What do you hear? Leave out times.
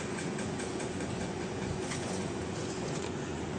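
Steady mechanical room hum with a faint constant tone, and a few light clicks.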